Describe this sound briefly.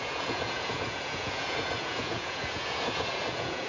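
TEP70 diesel locomotive passing close by.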